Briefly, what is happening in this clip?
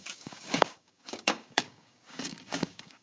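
Handling noise.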